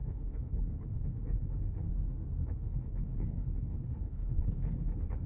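Vehicle driving, heard from inside the cabin: a steady low rumble of engine and road noise, with faint light clicks now and then.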